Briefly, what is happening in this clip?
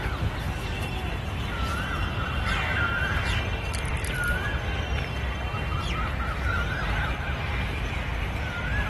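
Birds calling in a park.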